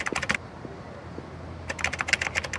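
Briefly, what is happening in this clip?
A few short bird chirps.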